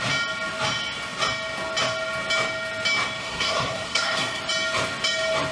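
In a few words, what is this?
steam locomotive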